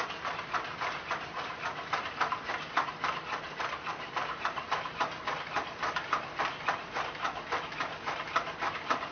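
Aldebaran Nao V4 humanoid robot walking, a faint, quick and even run of clicks as it steps along.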